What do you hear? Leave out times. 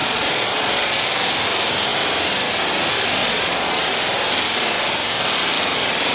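Heavy rain pouring down steadily: a dense, even hiss that does not let up.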